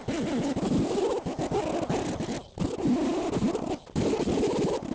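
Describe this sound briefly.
Sped-up, chopped-together sounds of air tools grinding and sanding a steel anvil.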